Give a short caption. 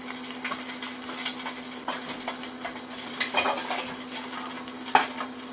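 Hot oil crackling and sizzling in an electric deep fryer as a tempura- and panko-coated sushi roll fries, over a steady low hum. A few sharp clicks stand out.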